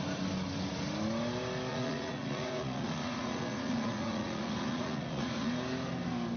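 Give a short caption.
Demolition derby minivan engines revving, their pitch rising and falling as the drivers accelerate and back off.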